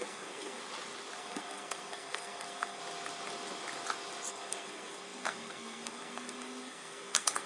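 A sheet of paper being handled and unfolded on a cardboard box: faint rustling with scattered small ticks, and a couple of sharper clicks about seven seconds in.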